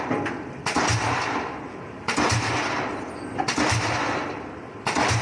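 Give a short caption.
Pile-driving hammer on a lattice-leader rig striking a steel pile at a steady rhythm.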